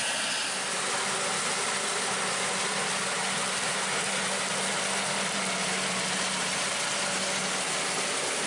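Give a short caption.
Corn silage harvest machinery running: a Claas Jaguar forage harvester chopping standing corn, with tractors pulling silage wagons alongside. It makes a loud, steady engine noise over a dense rushing hiss.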